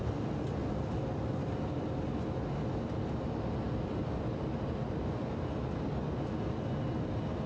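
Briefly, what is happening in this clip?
Cabin noise of an Embraer E175 on the runway.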